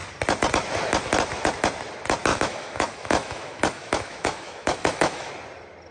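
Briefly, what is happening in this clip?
Aerial fireworks bursting overhead in two long runs of rapid, sharp crackling bangs, with a few single reports between them.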